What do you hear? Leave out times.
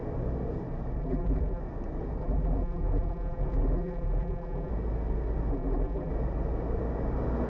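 Road and engine noise of a car driving on a highway, heard inside the cabin through a dashcam microphone.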